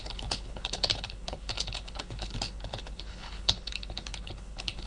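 Typing on a computer keyboard: faint, quick, irregular key clicks.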